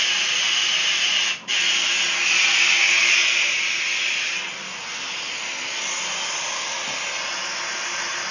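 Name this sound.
phone speaker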